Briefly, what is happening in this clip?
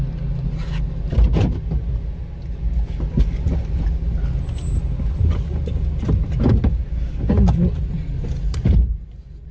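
Steady low hum inside a car, with a few sharp knocks and bumps.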